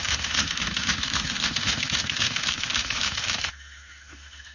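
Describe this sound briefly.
Chubby Puppies Dalmatian toy waddling: its small battery-driven mechanism whirs with rapid, even plastic clicking.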